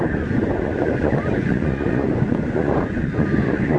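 Steady wind buffeting the microphone, a rough, low rumbling noise.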